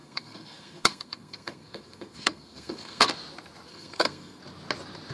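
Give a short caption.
Plastic clips of a Toshiba P50 laptop's bottom cover snapping into place as hands press along it.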